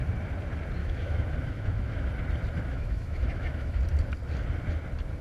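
Wind buffeting a body-worn camera's microphone on an exposed rooftop: an uneven low rumble.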